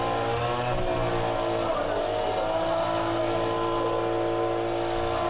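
Small petrol engine of garden machinery running steadily, its pitch wavering slightly up and down. There is a brief thump about half a second in.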